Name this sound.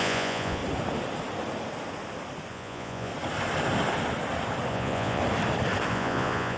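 ocean waves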